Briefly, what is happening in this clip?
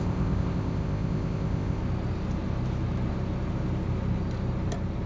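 Engine running steadily at a constant speed.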